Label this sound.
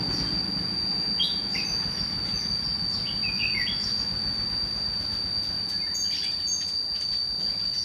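bird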